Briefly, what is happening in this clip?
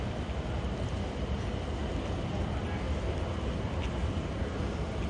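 Steady low rumbling background noise of a large, hard-floored hall, with nothing distinct standing out.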